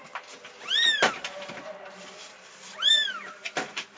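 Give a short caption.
Newborn kittens mewing.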